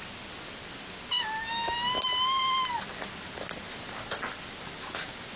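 A cat gives one long, high-pitched meow that dips at the end, with several sharp taps and knocks around it during a play fight.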